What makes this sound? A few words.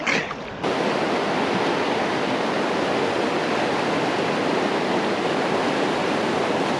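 stream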